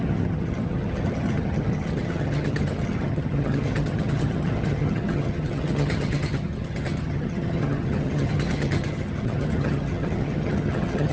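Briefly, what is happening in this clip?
Inside the cabin of a moving Scania K280UB bus: its 9.3-litre five-cylinder diesel engine runs under a steady rumble of road noise.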